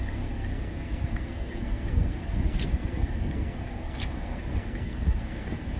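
Car running, a steady low rumble heard from inside the cabin, with a faint regular ticking about three times a second and two short sharp clicks, about two and a half and four seconds in.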